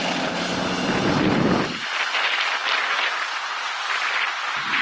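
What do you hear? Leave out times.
Passing road traffic at speed: vehicles swell past and fade away.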